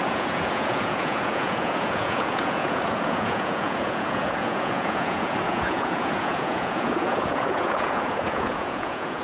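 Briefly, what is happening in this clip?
River rapids rushing over a rocky gravel bar in a steady, even wash of water noise.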